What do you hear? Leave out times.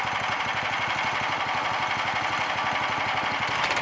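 Engine of a homemade bandsaw mill running steadily during milling.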